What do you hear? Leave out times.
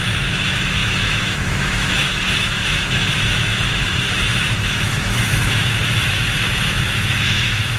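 Ducati 1299 Panigale's L-twin engine running steadily at cruising speed on the road, mixed with wind rush over the on-board microphone.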